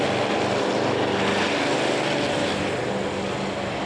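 Airlander 10 hybrid airship's propeller engines running steadily on the ground: a droning hum under a rushing hiss that swells around the middle and then eases off a little.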